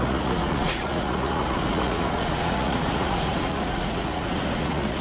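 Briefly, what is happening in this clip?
Fishing boat's engine running steadily at trolling speed, a low hum under the rush of water from the wake.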